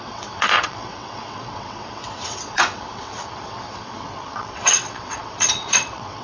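Scattered clinks and knocks of kitchen utensils, a spoon against glassware and a bottle, several of them ringing briefly. The loudest knock comes about three seconds in. A steady low hiss from the gas burner and heating water sits underneath.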